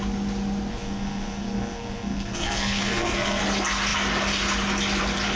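Liquid poured from a plastic pitcher through a funnel into a glass carboy, splashing steadily. It starts about two and a half seconds in and stops just before the end.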